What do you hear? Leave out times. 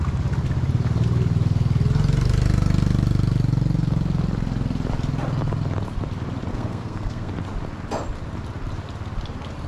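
Heavy rain falling steadily while a motor vehicle passes.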